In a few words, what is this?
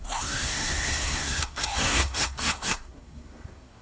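cordless drill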